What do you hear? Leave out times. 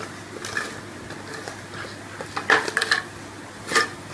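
Scattered light clicks and knocks of a Pringles can as a pug puppy noses and pushes it about with its head inside the tube. The knocks come at irregular moments.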